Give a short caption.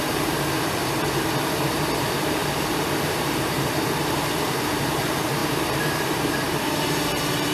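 Diesel engines of heavy track-renewal machinery, a road-rail excavator and mobile cranes, running steadily: a constant engine drone under a broad rushing noise.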